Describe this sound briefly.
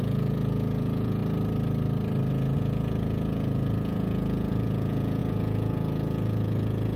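Outrigger boat's engine running steadily with the boat under way: a loud, even drone with a strong low hum.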